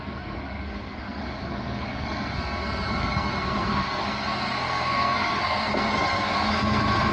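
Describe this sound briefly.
EWS Class 66 diesel-electric locomotive, with its two-stroke V12 engine, approaching and passing at close range, hauling a train of loaded steel coil wagons.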